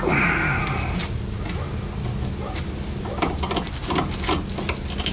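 Small metallic clicks and taps from a screwdriver and small parts being handled on a carburetor held in a bench vise. A brief scrape comes at the start, and the clicks bunch up in the second half.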